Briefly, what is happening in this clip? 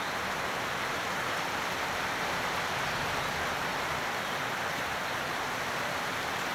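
Heavy rain pouring through a wire-mesh aviary roof onto leafy plants and brick: a steady, even hiss that holds at one level throughout.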